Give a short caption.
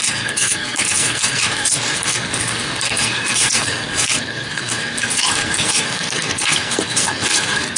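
Rummaging through a cardboard shipping box: packaging rustling, with scattered clicks and knocks of items being moved and handled.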